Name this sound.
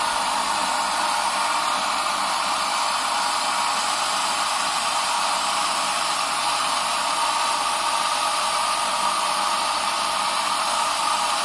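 cotton candy machine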